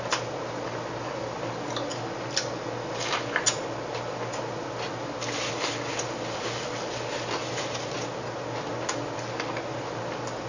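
Mouth sounds of a person eating a sandwich, with scattered sharp clicks and smacks, and a paper napkin rustling for about a second halfway through.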